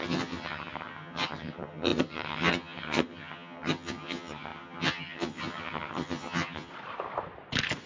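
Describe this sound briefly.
Aerial fireworks display with shells bursting in a rapid, continuous string of sharp bangs and crackles.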